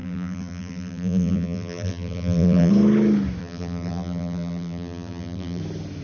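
Jeep Grand Cherokee ZJ engine revving while driving through mud. The revs climb to a loud peak about two and a half seconds in, drop back after about a second, then the engine runs steadier as the Jeep pulls away.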